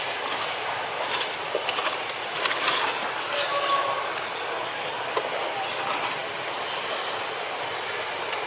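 Outdoor ambience: a steady high hiss of insects, with a short high rising chirp repeated every second or two, and a few faint clicks.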